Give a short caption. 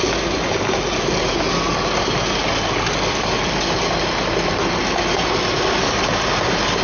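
HO-scale model train, a Rivarossi NS class 1300 electric locomotive hauling hopper wagons, running along layout track: a steady rolling rattle of small wheels and motor, with occasional sharp clicks.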